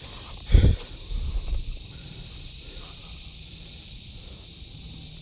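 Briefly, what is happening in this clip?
Steady high buzzing of insects in the surrounding brush.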